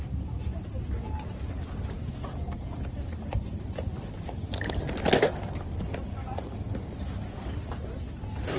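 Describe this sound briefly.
Grocery-store background of a steady low rumble and faint voices.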